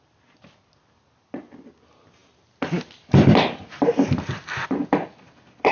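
Brad nails being worked out of plywood floor underlayment with a hand tool: scattered clicks and scrapes of metal on nail and wood. Between about three and five seconds in comes a loud cluster of knocks and scraping mixed with short strained grunts of effort, and a sharp click near the end. The long nails are stuck solid.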